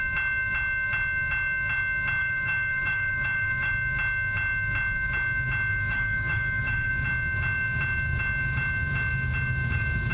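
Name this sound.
crossing bell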